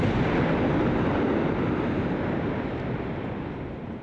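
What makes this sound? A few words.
volcano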